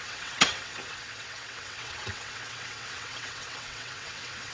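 Sliced turnips, tomatoes and green chillies sizzling in hot oil in a frying pan, a steady soft hiss. One sharp click about half a second in, and a fainter tick a little before the middle.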